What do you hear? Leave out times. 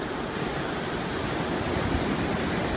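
Ocean surf breaking on a beach.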